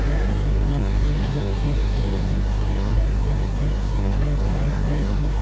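Steady low electrical mains hum, buzzy with many evenly spaced tones, over a faint hiss.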